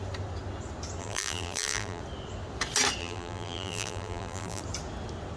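Steel ammo-can lid being handled and set down, clanking three times: two sharp metal knocks close together about one and a half seconds in, then one more about three seconds in.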